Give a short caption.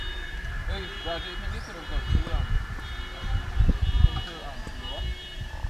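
Low thumps and rumble from the camera being moved and set down, with faint distant voices and a steady high tone throughout.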